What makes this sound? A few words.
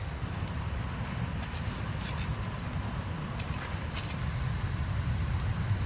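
insect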